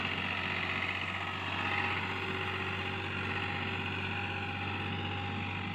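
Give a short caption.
Farmtrac Champion tractor's diesel engine running steadily under load as it drags a rear blade through sandy soil.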